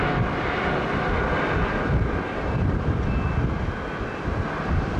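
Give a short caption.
Boeing 777 jet airliner's two turbofan engines at takeoff thrust as it climbs out: a steady roar with a whining tone that slowly falls in pitch as the aircraft moves away.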